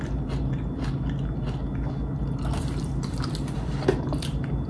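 A person chewing a mouthful of food, with faint wet mouth clicks and smacks scattered through, over a low steady hum. A slightly sharper click comes about four seconds in.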